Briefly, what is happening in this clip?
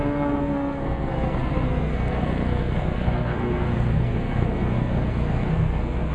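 Engine of a small aerobatic display plane trailing smoke overhead.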